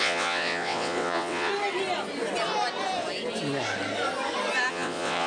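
Many children and adults chattering at once in a school gym, their voices overlapping so that no words stand out.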